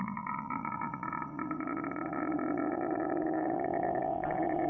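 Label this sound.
drone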